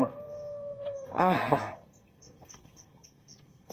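A woman's long drawn-out excited cry, held on one pitch for about a second and sagging slightly at the end, then a second short cry. After it, a faint even series of high ticks, about four a second.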